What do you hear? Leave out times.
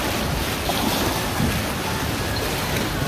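Small waves lapping and splashing against riprap boulders at the water's edge, with wind noise on the microphone.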